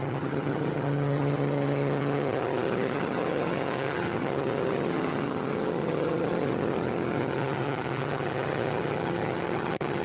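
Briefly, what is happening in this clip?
V8 Star Jaguar race car's V8 engine heard from inside the cockpit under hard acceleration, its pitch climbing and dropping sharply at several upshifts.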